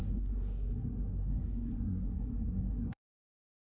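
Steady engine and road rumble inside a slowly moving car, with a steady low hum. It cuts off abruptly to silence about three seconds in.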